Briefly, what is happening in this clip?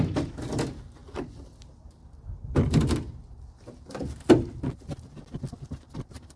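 Fiberglass Gheenoe hull rubbing and knocking against a boat trailer as it is shifted and tipped off.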